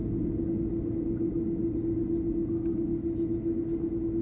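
Cabin noise inside an Airbus A330-200 taxiing with its engines at idle: a steady low rumble with a constant hum.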